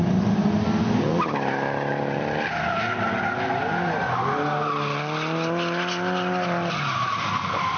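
Drift car's engine revving hard while its tyres squeal in a sustained slide through a hairpin. The engine pitch climbs about one and a half seconds in, drops, then rises again and holds high for a couple of seconds before falling away near the end.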